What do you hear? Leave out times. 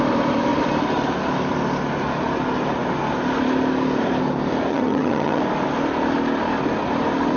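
Husqvarna TE510 enduro motorcycle's single-cylinder four-stroke engine running at a steady speed, picked up through an iPhone headset microphone.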